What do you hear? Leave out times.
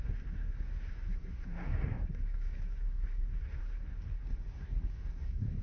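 Land Rover Defender 110 driving slowly, heard from inside the cab.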